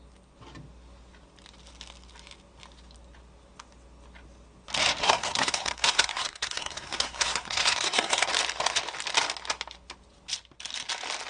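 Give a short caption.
Brown paper crinkling loudly as it is folded and wrapped tightly around a sandwich by hand.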